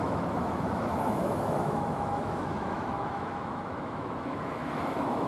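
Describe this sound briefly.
Steady roar of motorway traffic, swelling and fading as vehicles pass.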